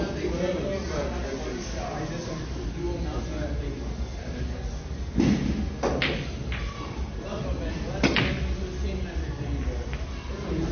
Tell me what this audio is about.
Soundscapes > Indoors
AMBSprt-Samsung Galaxy Smartphone, MCU Billiards Ambience, Break Shots, Teenage Boys Walla Nicholas Judy TDC
Billiards ambience with break shots and teenage boys walla.
teenage, ambience, boys, walla, break-shot, billiards